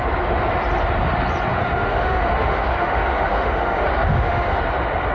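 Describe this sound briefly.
A train running away down the line: a steady rumble of wheels on the rails that eases off only slightly as it recedes.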